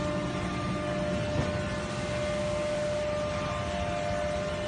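Profile sanding machine running steadily, a constant mechanical drone with a steady hum.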